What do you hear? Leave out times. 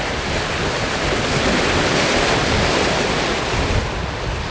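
Wind and rushing waves around a sailing yacht under way in choppy seas, with wind buffeting the microphone. The noise swells and eases.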